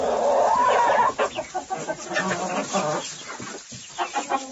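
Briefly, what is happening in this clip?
A flock of hens clucking on and off, with short calls scattered through, and a few low thumps.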